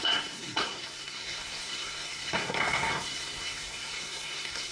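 Aluminium pot lid clanking against the rim of an aluminium cooking pot as it is set half on. There are two sharp ringing clanks at the start, another just under a second in, and a ringing scrape-and-clatter about two and a half seconds in. A steady hiss runs underneath.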